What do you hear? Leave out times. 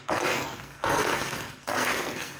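Dried red chiles being stirred and scraped with a wooden spatula as they toast on a comal.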